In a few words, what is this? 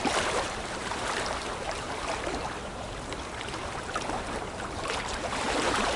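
water waves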